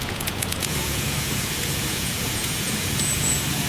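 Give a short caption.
Small wood campfire burning.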